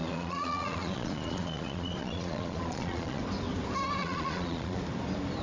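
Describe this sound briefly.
Goat bleating.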